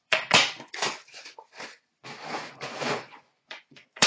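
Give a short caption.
Boxes and packs of Upper Deck Premier hockey cards being handled and torn open.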